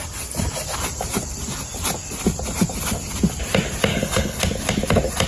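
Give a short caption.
A screwdriver scraping caked, greasy dirt off the old iron parts and gear of a jack, with scattered scrapes and knocks.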